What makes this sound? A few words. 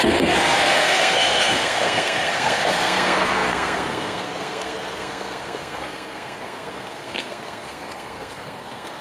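tram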